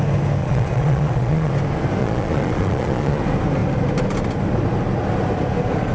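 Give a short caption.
Heavy off-road truck's engine running steadily under way, heard from inside the cab over tyre and road noise.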